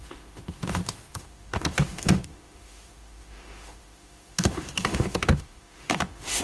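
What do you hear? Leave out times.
Plastic makeup compacts and palettes clicking and knocking as they are handled, set down and stacked, in irregular clusters with short pauses between.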